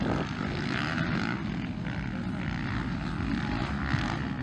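Several motocross bikes racing, their engines making a steady buzzing drone that rises and falls slightly in pitch.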